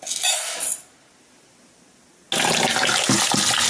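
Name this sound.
water tap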